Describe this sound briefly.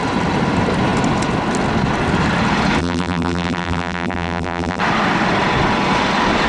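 Steady mechanical drone from a large ro-ro passenger ferry's engines and machinery carrying across the water, with a constant two-note hum and an even level throughout.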